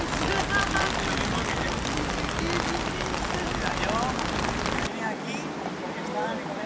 Speakers Corner on a Weekday - July 15, 2009. Unit 2 Architectural Association
UK, 15 July